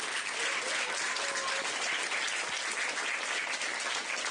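Theatre audience applauding steadily with many hands clapping.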